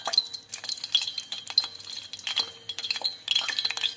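Floured chicken livers frying in a pot of hot oil: a dense, irregular crackling and spitting. It cuts off abruptly near the end.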